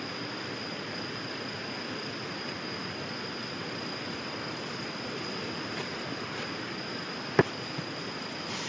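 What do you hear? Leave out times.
A metal tent peg being hammered in.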